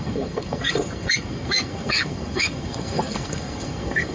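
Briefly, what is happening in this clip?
Young ducks peeping.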